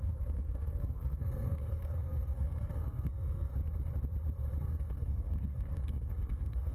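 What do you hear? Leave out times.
Wind buffeting the microphone of a handlebar-mounted camera on a road bicycle riding along asphalt, with road vibration: a loud, steady low rumble.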